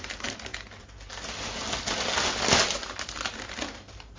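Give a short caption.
Clear plastic zip-lock bag crinkling and rustling as it is handled, with a few light plastic knocks.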